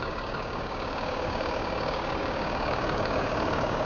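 City bus's diesel engine idling steadily, heard close up at the front grille.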